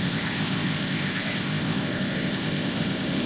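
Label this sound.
model helicopter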